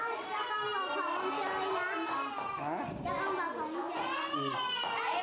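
Several voices talking over one another, children's voices among them.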